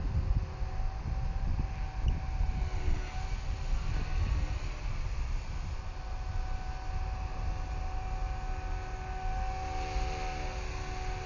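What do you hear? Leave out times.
Blade 180 CFX electric RC helicopter flying.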